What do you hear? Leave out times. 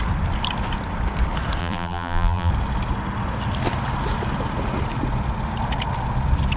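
Wind rumbling on the microphone, with scattered light clicks and taps from handling the fishing rod, line and pliers.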